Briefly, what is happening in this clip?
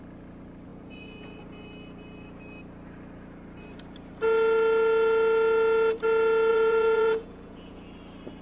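Steady car engine and road hum heard from inside a vehicle.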